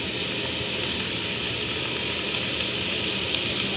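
Ice cube sizzling in a hot frying pan as it melts: a steady hiss with a few faint crackles.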